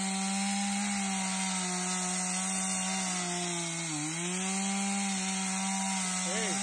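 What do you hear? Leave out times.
Two-stroke chainsaw cutting into a resin-rich fatwood stump at high revs.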